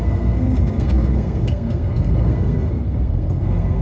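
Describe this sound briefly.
Semi-truck engine running at low speed under a heavy load, heard from inside the cab as a steady low drone, with a faint steady high whine over it.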